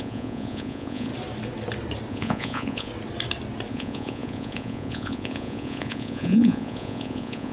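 Close-up chewing of a mouthful of turkey chili with beans, with faint scattered clicks. A short hummed "mm" comes about two-thirds of the way through.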